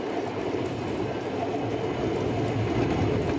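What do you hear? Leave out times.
Narrow-gauge (785 mm) train running along the track: a steady rumble of wheels on rail.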